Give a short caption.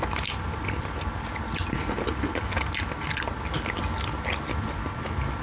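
Close-miked chewing of curry chicken and flatbread: soft, scattered wet mouth clicks and smacks throughout, over a faint steady hum.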